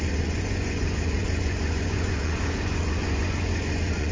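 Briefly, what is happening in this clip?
Heavy tow truck's engine running steadily at an even speed, a constant low drone.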